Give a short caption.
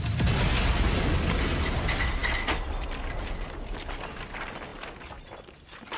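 A bomb explosion.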